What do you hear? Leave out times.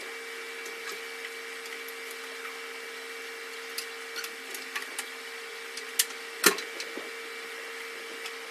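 Light clicks and taps of a paper birthday bunting being handled and fixed along a curtain, over a steady hum with a held low tone.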